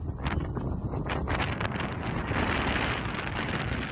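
Strong gusting wind buffeting the phone's microphone: a loud, heavy rumble throughout, with a gust swelling about two and a half seconds in.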